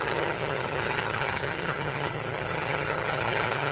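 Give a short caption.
Class 37 and Class 47 diesel locomotives under power as they pass, their English Electric V12 and Sulzer engines giving a heavy, throbbing growl.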